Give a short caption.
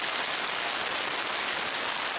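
Rushing wind and road noise on a motorcycle-mounted camera while riding, a loud, even roar with no clear engine note.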